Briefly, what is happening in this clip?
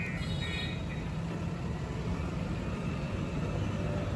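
Diesel engine of a JCB backhoe loader running steadily as the machine drives across the site.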